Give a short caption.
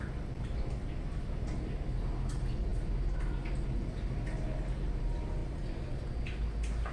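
Steady low background hum with faint, scattered soft taps and rustles as slices of cheese are laid onto rolled-out bread dough.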